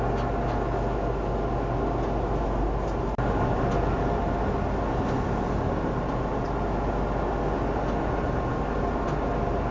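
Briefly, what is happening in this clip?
Pegaso truck's diesel engine idling very low while it drives the hydraulics that tilt and slide the rollback flatbed down. It gives a steady drone with a constant whine. The idle is low enough that the engine may stall under the load.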